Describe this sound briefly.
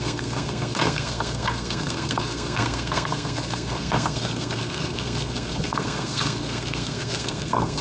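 Latex-gloved hands rubbing olive oil into the flesh of halved spaghetti squash on a metal baking sheet.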